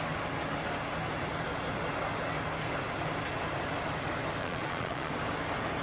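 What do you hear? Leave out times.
Kirovets K-700 tractor's diesel engine running steadily at an even speed.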